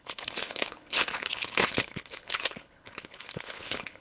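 Packaging crinkling and rustling as it is handled while trading cards are taken out, in uneven crackly bursts with short pauses about one and three seconds in.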